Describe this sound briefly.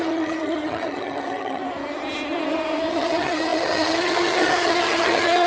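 Several racing model tunnel boats running at full speed, their small high-revving engines whining together. The pitch wavers and shifts as the boats pass and turn.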